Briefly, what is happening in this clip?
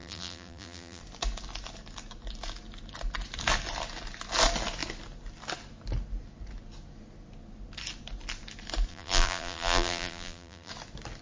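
Foil wrappers of Panini Prizm football card packs crinkling as packs are handled and torn open.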